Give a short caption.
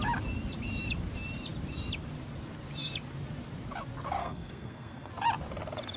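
A flock of brolgas calling.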